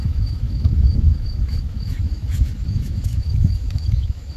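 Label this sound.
cricket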